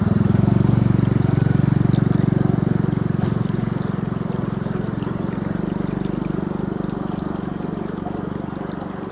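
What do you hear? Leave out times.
River water flowing steadily past the bank.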